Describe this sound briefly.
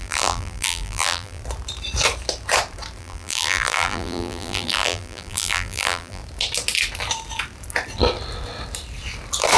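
Adhesive vinyl wrap film (3M 1080 satin dark grey) being peeled off a metal grille bar: irregular crackles, snaps and crinkles as the stuck film pulls free and the loose sheet crumples.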